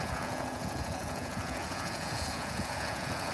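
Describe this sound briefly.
A small helicopter idling on the ground after landing, its engine running and main rotor still turning, with a steady even sound throughout.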